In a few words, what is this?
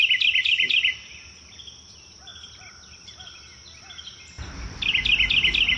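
bird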